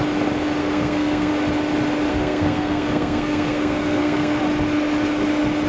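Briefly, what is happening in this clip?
BOSS railcar mover running close by: a steady mechanical drone with one constant hum-like tone held through it.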